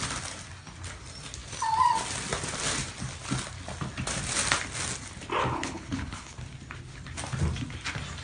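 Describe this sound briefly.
Maltese puppies giving short high yips and whimpers, with loud rustling of a nylon play tunnel in several stretches as they push through it.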